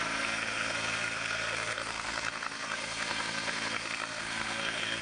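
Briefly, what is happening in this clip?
Hovering helicopter running steadily overhead, its rotor and turbine close above, with the rotor wash blowing on the microphone.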